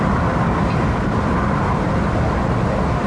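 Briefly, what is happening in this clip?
Steady outdoor background rumble with a faint hum, from distant city traffic and construction-site activity.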